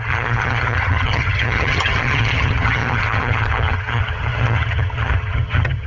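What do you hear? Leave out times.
Water rushing and spraying against a stand-up paddleboard as it rides a wave, with a steady low rumble of wind buffeting a microphone mounted on the board and scattered crackles of spray.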